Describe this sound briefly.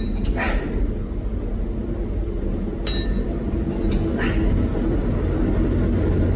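A few sharp metallic clinks from the plates of a light plate-loaded dumbbell shifting on its handle during slow side raises, over a steady low rumble.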